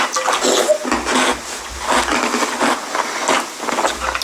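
Two people crunching and chewing chocolate balls in milk, a run of irregular crisp crunches.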